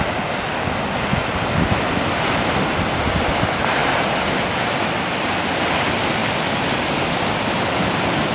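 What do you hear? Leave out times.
Sea surf breaking on a beach.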